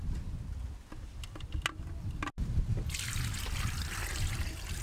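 Coconut water poured from a cut green coconut into a clay pot full of eggs, a steady splashing trickle starting about halfway through. Before it, a few light clicks of eggs knocking together as they are set in the pot.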